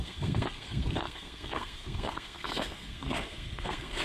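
Footsteps crunching on a thin layer of snow over a leaf-strewn trail, about two steps a second, with a low rumble of wind or handling on the camera microphone.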